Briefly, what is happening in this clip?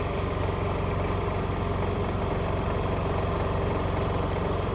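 Golf cart engine running steadily as the cart drives.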